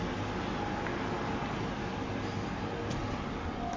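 Steady street traffic noise: road vehicles running past at a town street, an even rumble and hiss without a single standout event.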